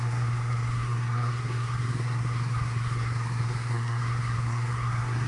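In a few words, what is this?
engine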